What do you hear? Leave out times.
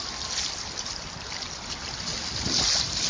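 Wind buffeting the microphone over river water lapping against a stone bank.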